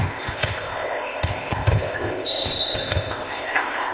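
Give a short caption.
Indoor volleyball match in a large gymnasium.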